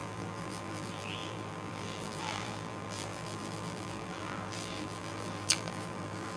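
Felt-tip marker rubbing on paper as an area is coloured in, with one sharp click about five and a half seconds in.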